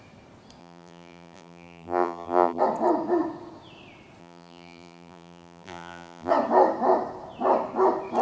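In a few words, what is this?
dog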